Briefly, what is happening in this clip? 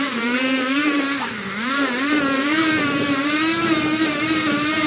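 Gas string trimmer running hard while cutting down overgrown weeds and brush, its engine speed rising and falling constantly as the line bogs in the growth and frees again.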